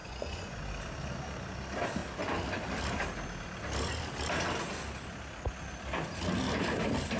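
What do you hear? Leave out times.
Heavy diesel truck and earthmoving machinery running steadily.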